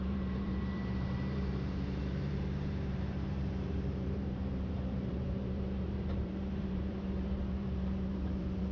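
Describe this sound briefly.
Diesel engine of a Tigercat T234B knuckleboom log loader running steadily, heard from inside the operator's cab as a constant loud drone with a steady hum.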